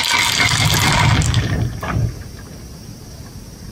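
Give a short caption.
Drink sucked up through a straw from a glass jar of iced drink.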